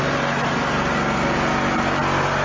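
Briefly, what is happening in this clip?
Handheld power tool running under load as it cuts through a Land Rover's roof pillar: a steady motor hum under a harsh cutting noise.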